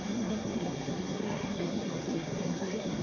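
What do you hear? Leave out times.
A giant vat of Coca-Cola hotpot broth at the boil, giving a steady low roar.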